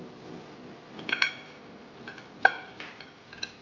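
Kitchen utensils and dishes clattering: a handful of sharp, ringing clinks of metal and crockery knocked together, with a quick cluster just over a second in and the loudest single clink near the three-quarter mark.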